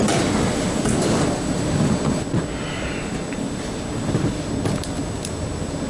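A handful of short, sharp knocks and clicks, irregularly spaced, in a small room, with two close together about four and a half seconds in.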